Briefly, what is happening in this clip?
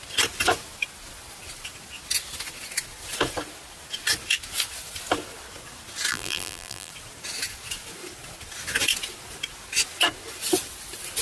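Whittling knife slicing short cuts into a block of butternut wood, each stroke a crisp scrape or click, coming at an irregular pace.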